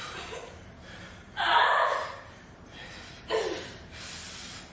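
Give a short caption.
A person breathing hard and gasping with effort from the strain of wheelbarrow push-ups: a few short, heavy breaths.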